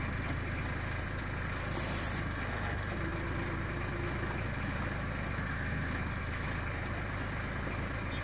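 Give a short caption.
Branson compact tractor's diesel engine running steadily, driving its backhoe attachment as it digs into a frozen gravel pile.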